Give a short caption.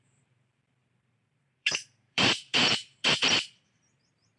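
Black francolin calling.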